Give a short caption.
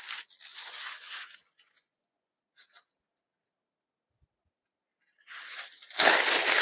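Rustling and crinkling of a folded saree and its paper packing sheet as they are handled and unfolded, in a few short bursts.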